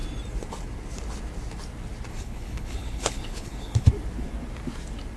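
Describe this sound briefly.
Trading cards being flipped through by hand: soft, scattered clicks of card against card.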